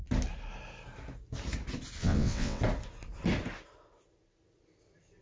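Handling noise from a cardboard shipping box and the fabric guitar case inside it: rustling and scraping, ending in a thump about three and a half seconds in, then near silence.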